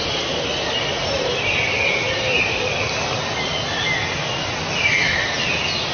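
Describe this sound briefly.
Forest ambience.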